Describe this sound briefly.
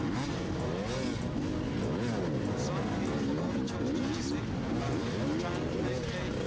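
Several enduro dirt bike engines revving up and down at low speed.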